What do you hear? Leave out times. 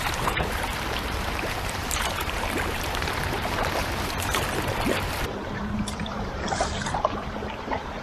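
Paddling an inflatable kayak: paddle blades dipping, water splashing and dripping in many small ticks.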